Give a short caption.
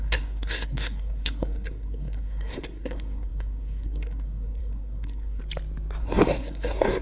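A person chewing tender braised fish close to a clip-on microphone: irregular wet mouth clicks and smacks.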